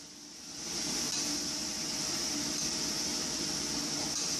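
Pumpkin and mushrooms sizzling in hot oil in a pan, the hiss picking up about a second in, with three sharp knocks of a utensil against the pan as they are stirred.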